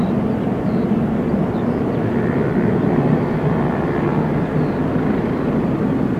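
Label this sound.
jet engine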